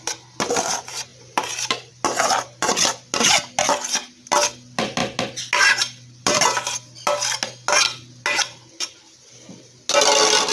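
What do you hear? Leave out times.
Metal spoon scraping and clinking against a stainless steel bowl and a plastic blender jar as soaked bulgur wheat is spooned into the blender.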